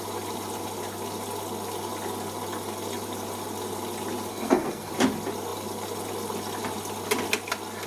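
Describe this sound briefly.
Beko WMP511 washing machine filling with water through its inlet valve: a steady rush of water over a low hum.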